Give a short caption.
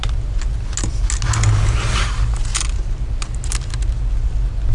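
Plastic screen bezel of an MSI GF65 laptop being pried and flexed loose by hand from its double-sided tape: scattered small plastic clicks and snaps, with three short peeling, rustling noises.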